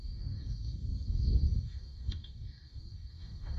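Steady high-pitched chirring of night insects over a low rumble on the microphone, which is loudest about a second in, with a few faint clicks.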